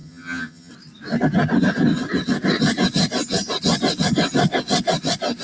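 A Norwex cloth being scrubbed hard over carpet pile in quick back-and-forth strokes, a rhythmic scratchy rubbing that starts about one and a half seconds in.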